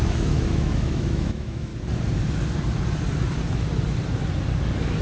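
Steady low rumble of outdoor background noise, with a brief drop in level a little under one and a half seconds in.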